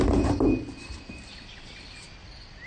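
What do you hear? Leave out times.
Small birds chirping in the background in short repeated calls.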